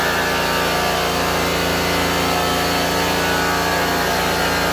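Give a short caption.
Handheld rotary polisher running on a stainless steel tanker tank, its whine dipping and recovering several times as it is pressed into the metal and eased off, over a steady lower drone.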